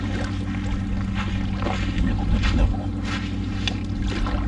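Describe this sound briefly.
Steady low drone of a motor running.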